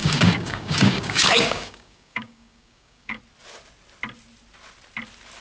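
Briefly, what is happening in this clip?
Brown paper wrapping being torn and crumpled off a box.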